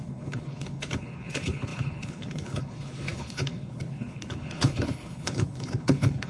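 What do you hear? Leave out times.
Small, irregular clicks and scratches of a pointed tool picking at a brittle dalgona honeycomb sugar candy disc, carving along the stamped star shape.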